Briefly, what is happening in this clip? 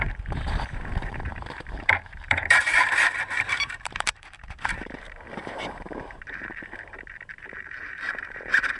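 Knocks and rustles of the model being handled.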